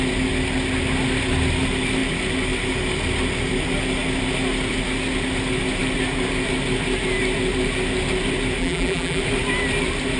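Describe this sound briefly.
Tour boat's engine running with a steady two-note hum over a constant rush of water.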